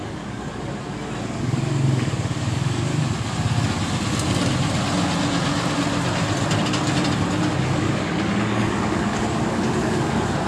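Bus engine running at low speed as the bus creeps past close by, its low hum swelling about one and a half seconds in and loudest near the end, over general street noise.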